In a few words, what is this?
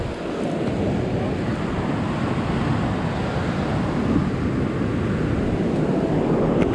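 ocean surf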